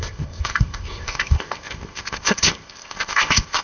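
Metal bar clamps and spring clamps being unscrewed and taken off a glued guitar fingerboard after the glue has dried, with scattered clicks, clinks and knocks of metal clamp parts and wooden cauls.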